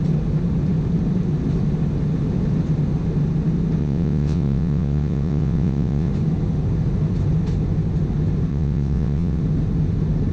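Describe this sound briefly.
Cabin noise inside an Airbus A320-211 with CFM56-5A engines in flight during descent: a steady, loud low drone of engine and airflow noise that does not change.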